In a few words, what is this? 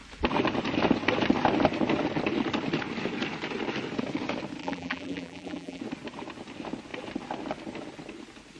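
horse hooves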